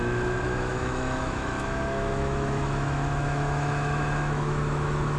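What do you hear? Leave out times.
1985 Ferrari 308 QV's V8 engine accelerating the car away.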